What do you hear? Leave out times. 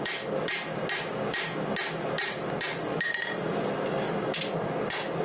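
Hand hammer forging a red-hot steel khopesh blade on an anvil.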